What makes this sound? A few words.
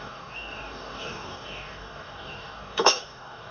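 hammer on anvil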